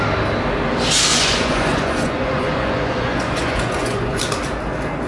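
Soft handling sounds of a doll's straw hat and fabric being held and adjusted by hand: one brief rustle about a second in, then a few faint clicks and light rustles.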